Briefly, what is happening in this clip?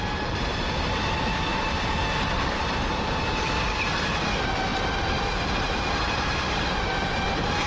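Electric go-kart motor whining over wind and tyre noise as the kart drives.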